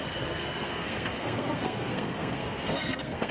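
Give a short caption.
Steady rush of strong wind buffeting the microphone and water rushing along the hull of a sailing yacht heeled over and sailing hard, with a few light clicks.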